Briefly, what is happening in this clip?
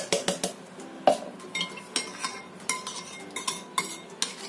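Stirring a wet batter of pumpkin puree, sugar and coconut milk in a bowl: a utensil scraping and clicking irregularly against the bowl.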